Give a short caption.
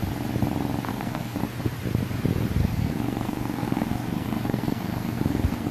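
Two young kittens purring together, faint and steady.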